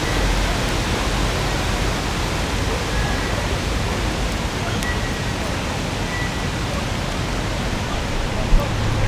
Östermalm, Stockholm, Suecia - environment park
Ambient sonor tranquil al parc.
Ambient sound quiet park.
Ambiente sonoro tranquilo en el parque.